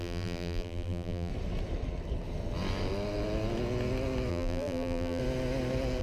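A racing Solex moped's small two-stroke engine heard onboard while riding. The note drops away off the throttle, then about two and a half seconds in it picks up again, rising in pitch and then holding steady, over constant wind rumble on the microphone.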